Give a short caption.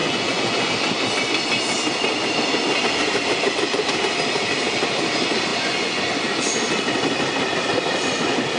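JR Freight container train's flat wagons rolling past at close range: a loud, steady rolling noise of steel wheels on the rails, with faint scattered clicks.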